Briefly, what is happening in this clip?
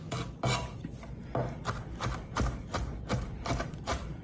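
Chef's knife chopping anchovies into garlic and salt on an end-grain wooden cutting board.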